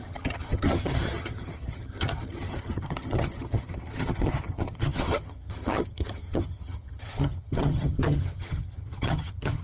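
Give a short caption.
A molded truck floor carpet being handled and laid over a bare steel cab floor: irregular rustling, rubbing and scraping, with knocks and thumps as it drops onto the metal and catches on the trim.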